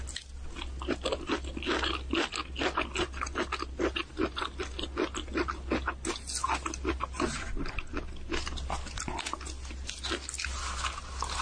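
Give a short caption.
Close-miked chewing and crunching of raw food.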